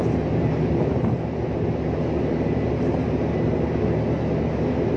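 Large ship's machinery running, a loud steady low drone with a faint steady high tone above it.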